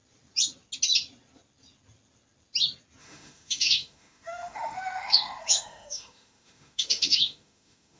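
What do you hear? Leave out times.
Birds chirping in short high calls throughout.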